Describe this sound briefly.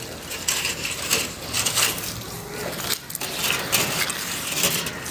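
A wet cloth sloshed in a tub of soapy detergent water and scrubbed over a solar panel's glass, in irregular wiping strokes with splashes and drips.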